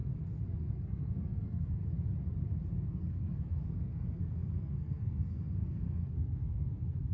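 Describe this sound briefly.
Airliner cabin noise: the steady rushing drone of jet engines and airflow heard from a passenger seat.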